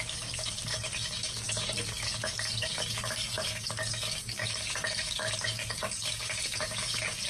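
Whole spices sizzling in hot oil in a frying pan: a steady hiss with frequent small irregular crackles, the spices starting to crackle as the oil comes up to heat.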